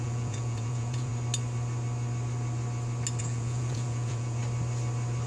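A few light, sharp metal clicks as brass main jets and a Holley 4000 carburetor's metal float bowl are handled and the jets set into the bottom of the bowl, the loudest click about two and a half seconds in, over a steady low hum.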